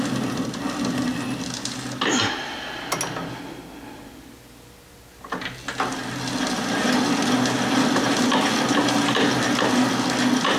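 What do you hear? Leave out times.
Small Chinese lathe/mill/drill combination switched on with a click and running steadily under power, spindle and change gears turning while it cuts a left-hand thread.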